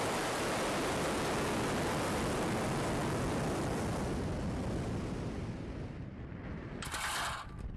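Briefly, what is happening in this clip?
Model rocket's onboard camera microphone during flight.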